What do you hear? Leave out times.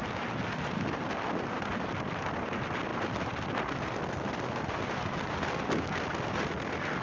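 Loud, steady rush of wind buffeting the microphone on a moving motorcycle.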